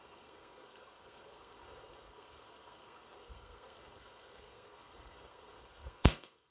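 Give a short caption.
Steady rain hissing, with a few faint low thumps.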